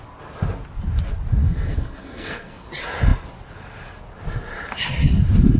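A person breathing hard in short puffs while hauling a mattress, with a few light knocks and irregular low rumbling on the microphone.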